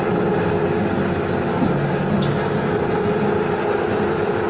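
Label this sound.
machine press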